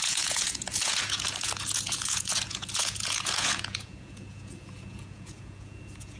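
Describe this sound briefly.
Foil Magic.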